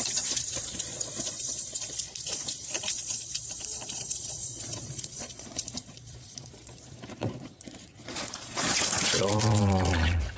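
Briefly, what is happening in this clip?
Water hissing and spattering from the leaking joint between a brass garden tap and a rubber hose as the hose clamp is loosened with a screwdriver, with a few small metal clicks.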